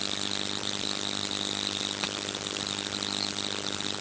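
Steady low hum with a faint hiss from the loudspeaker and microphone system, with no speech over it.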